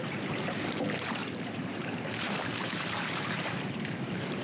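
Steady rushing wind noise on a microphone at the bow of a sailing catamaran, with sea water sounds beneath it.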